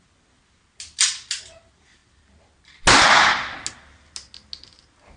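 A single pistol shot about two and a half seconds in, the loudest sound, with a short decaying echo. About a second earlier come two fainter sharp cracks close together, and a few light clicks follow the shot.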